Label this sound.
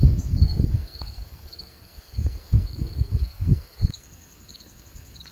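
cricket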